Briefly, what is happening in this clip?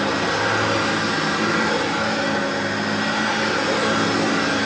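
Hoover Turbopower U2196 upright vacuum cleaner switched on, running steadily with its beater brush agitating the carpet.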